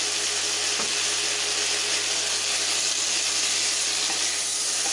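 Green beans, carrots and onion sizzling in a hot nonstick pan while being stirred with a wooden spatula: a steady frying hiss, with one light click about a second in.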